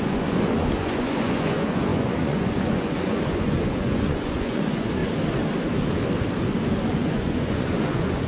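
Steady rushing of a fast, rocky whitewater river around an inflatable raft, with wind buffeting the microphone.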